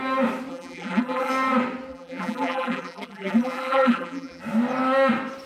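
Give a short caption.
Cattle mooing over and over.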